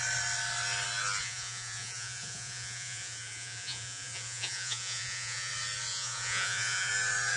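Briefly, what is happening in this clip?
Electric hair clippers buzzing steadily while cutting very short hair close to the scalp, the buzz growing louder and softer by turns as they move over the head.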